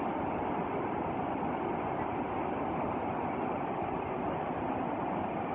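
Swollen floodwater rushing over river rapids: a steady, unbroken rush of churning white water.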